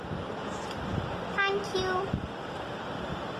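Two short steady toots, one just after the other, about one and a half seconds in, sounding like a horn honked twice, over a steady background hiss with a few light knocks.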